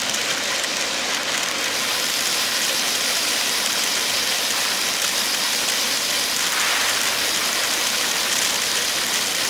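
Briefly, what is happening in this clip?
Steady rushing hiss of wind and tyre-on-road noise from a road bike riding at speed on a highway, with wind buffeting the microphone and traffic passing. The hiss swells slightly a few times.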